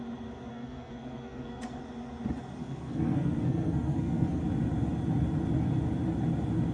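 Gas furnace on its ignition sequence. The draft inducer motor runs with a steady hum, and a faint click comes about one and a half seconds in. The burners then light about two seconds in, and the furnace runs noticeably louder with a steady low rumble as gas flows to the burners.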